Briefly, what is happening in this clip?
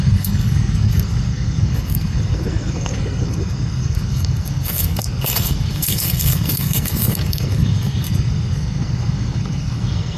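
Dry leaves crackling under a young macaque's steps as it crosses the leaf litter.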